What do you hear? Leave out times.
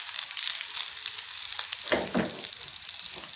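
Chicken seekh kebabs sizzling and crackling as they shallow-fry in hot ghee in a frying pan, while they are turned over.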